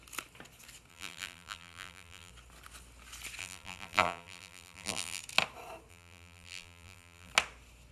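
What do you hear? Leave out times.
A clear plastic parts bag crinkling and rustling as it is handled and opened, with several sharp clicks and taps.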